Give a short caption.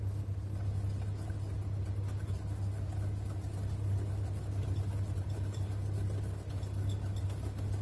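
Wire whisk beating a runny egg-and-oil batter in a glass bowl.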